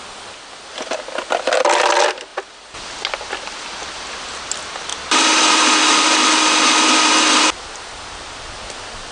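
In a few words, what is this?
blender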